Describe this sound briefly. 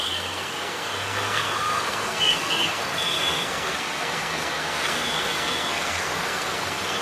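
Steady hum of distant city traffic.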